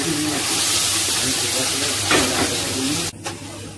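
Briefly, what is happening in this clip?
Mushroom strips and chili sizzling loudly as they are stir-fried with a metal spatula in a steel wok.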